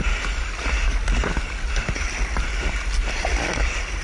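Kayak paddles dipping and splashing in seawater as two paddlers stroke, a scatter of irregular short splashes, over a steady low rumble of wind on the camera microphone.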